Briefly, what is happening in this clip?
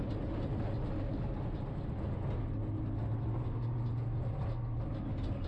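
Jeep Cherokee prerunner driven hard over rough dirt, heard from inside the cab. The engine note rises and falls with the throttle, over a steady rumble of tyres and gravel, with frequent rattles and knocks from the body and suspension.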